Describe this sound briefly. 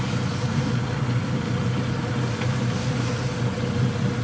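Boat engine running steadily at low revs: an even, unbroken hum with a constant higher tone over it.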